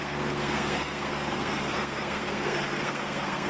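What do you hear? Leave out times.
The ferry boat's engine runs with a steady hum under the rush of water along the hull and wake, and wind on the microphone.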